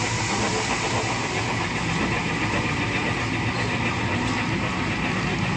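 HO-scale model freight train running, its cars rolling along the track with a steady, even rumble.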